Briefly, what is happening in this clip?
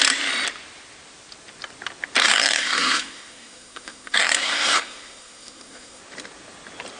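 Cordless driver with a long socket extension spinning out the 8 mm bolts of the lower intake manifold one after another.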